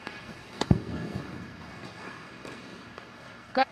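Tennis ball struck with a racket: one sharp pop about a second in, with a few fainter ball hits and bounces around it.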